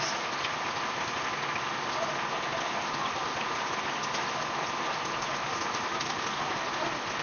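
Ground-meat tomato sauce sizzling in a frying pan over a gas flame: a steady frying hiss with small scattered pops.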